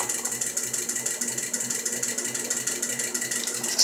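Steady low mechanical hum with an even, repeating low pulse, like a small machine or appliance running in the background; a light tap near the end.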